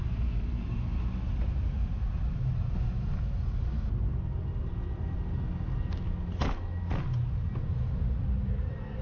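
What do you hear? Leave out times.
Steady low rumble of riding a bicycle: wind buffeting and road noise on a bike-mounted camera.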